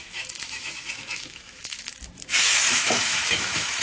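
Hot oil crackling faintly in an iron pan with light metal spatula clicks, then about two and a half seconds in a sudden loud sizzle as fresh rice-flour batter for pitha hits the hot oiled pan and is spread with a steel spatula.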